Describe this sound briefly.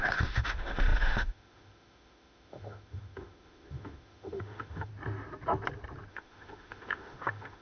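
Double-bladed kayak paddle strokes splashing in sea water.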